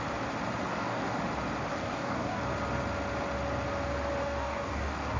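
Forklift's freshly rebuilt Nissan K21 four-cylinder LP-gas engine running under hydraulic load while the triple mast lifts. The low engine rumble grows stronger about one and a half seconds in, and a thin steady whine sounds over it from about halfway through until near the end.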